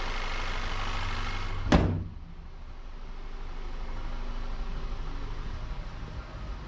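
Volkswagen CC's turbocharged engine idling, with the hood slammed shut once about one and a half seconds in; afterwards the idle runs on more quietly, muffled under the closed hood.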